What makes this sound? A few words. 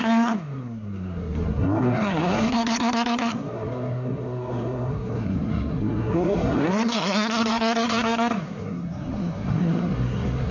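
race car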